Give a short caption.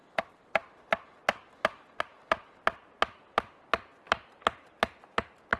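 Axe chopping wood.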